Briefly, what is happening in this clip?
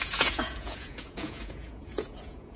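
Packaging rustling and tearing as shrink-wrapped paperback manga volumes are handled and lifted out of a cardboard box. It comes in several bursts.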